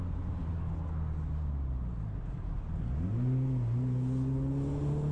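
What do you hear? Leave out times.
BMW E46 320i inline-six with a loud exhaust, heard while driving.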